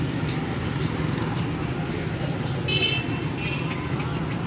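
Steady low rumble of distant road traffic, with a brief high-pitched sound about two and a half seconds in.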